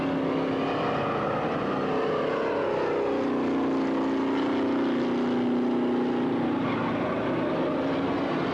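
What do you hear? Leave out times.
Race car engines running, their pitch slowly rising and falling.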